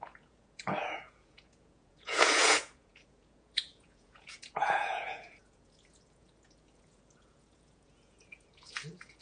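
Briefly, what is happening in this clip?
A person slurping cold arrowroot noodles and broth (chik mul-naengmyeon) from a bowl: a series of wet slurps.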